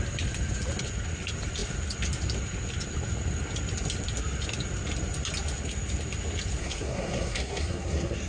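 Wood campfire crackling faintly: scattered small pops and snaps at irregular intervals over a low steady rumble.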